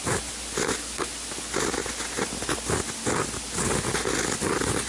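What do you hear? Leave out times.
Pen writing Japanese characters in white ink on black paper.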